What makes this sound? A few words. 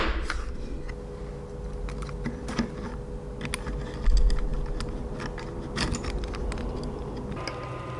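tweezers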